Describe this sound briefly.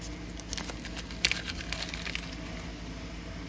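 Blue painter's tape being peeled off a freshly painted speaker and crumpled.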